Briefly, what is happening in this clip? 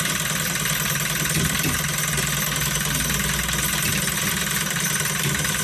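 Wilesco showman's traction engine, a small live-steam model, running fast with a dense rapid mechanical clatter as it drives a model Ferris wheel through a drive band.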